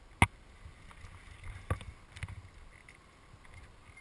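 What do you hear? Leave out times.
Wind buffeting a body-worn action camera's microphone, with irregular scuffs, bumps and rustling from a climber moving on granite with rope and a harness rack of climbing gear.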